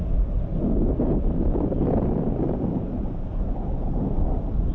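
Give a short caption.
Wind buffeting an outdoor live camera's microphone, a rumbling low rush that swells and eases in gusts. A few faint, short high chirps come through now and then.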